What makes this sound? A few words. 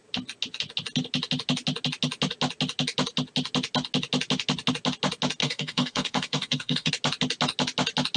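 computer keyboard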